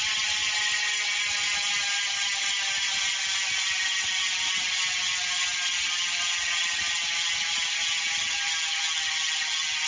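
Freehub of a rear FFWD full-carbon wheel with a DT Swiss hub, spun freely by hand and coasting. The ratchet clicks so fast they blur into a loud, steady buzz that drifts slightly lower in pitch as the wheel loses speed.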